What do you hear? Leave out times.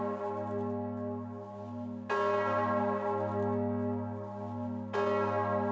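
Large swinging bronze church bell, the Pfundner-cast Stephanusglocke tuned to g°, ringing close-up inside its belfry.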